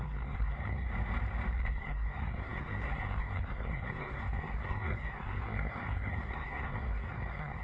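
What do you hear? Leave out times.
Light single-engine propeller plane's engine and propeller running at a steady low power while taxiing, heard from inside the cockpit.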